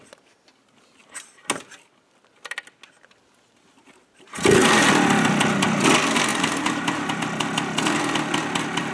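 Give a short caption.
A few faint knocks as the kickstarter is worked.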